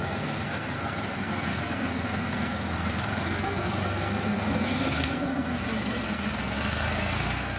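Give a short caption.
TAFE tractor's diesel engine running as it pulls a loaded trailer of soil.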